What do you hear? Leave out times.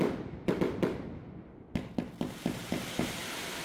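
Fireworks going off.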